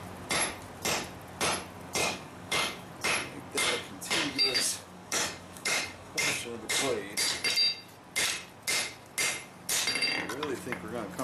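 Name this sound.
hammer and anvil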